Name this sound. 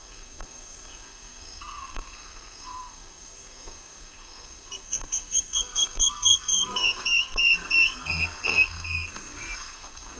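birds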